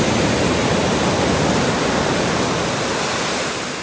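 Ocean surf breaking and washing up a sand beach: a steady rushing noise that eases off slightly near the end.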